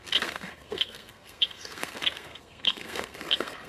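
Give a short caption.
Plastic tackle box being packed and its cantilever trays pushed shut by hand: scattered clicks, knocks and rattles of plastic and tackle.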